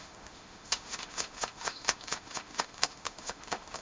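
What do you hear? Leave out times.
Tarot deck handled and shuffled by hand: one sharp card click.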